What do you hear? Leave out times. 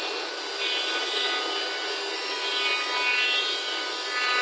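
CNC router's spindle running with a decorative profile bit routing grooves into a solid wood door panel: a steady rasping cutting noise under a whine of several steady tones. It swells a little a few times as the cut goes on.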